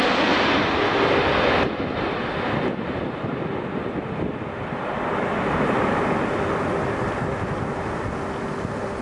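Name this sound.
jet airliner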